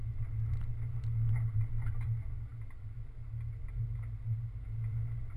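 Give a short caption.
Low, wavering rumble of a 4x4 driving along a rough dirt track, picked up by a camera mounted on its bonnet. Scattered short knocks come from the bumpy ground.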